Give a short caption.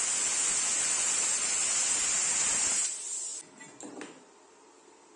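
Resanta IPR-40 40-amp inverter plasma cutter cutting a steel angle.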